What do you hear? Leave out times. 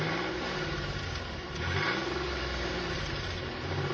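1991 Chevy Corsica's engine heard at the tailpipe, revved in about five short blips that rise and fall.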